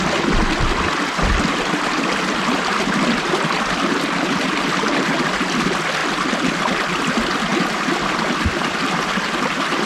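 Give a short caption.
Steady, even rushing of water, with a few faint low knocks.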